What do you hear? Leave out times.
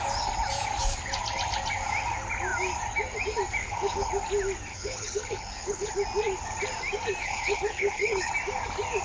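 Outdoor wild ambience: small birds chirping and trilling over a steady, pulsing background chorus.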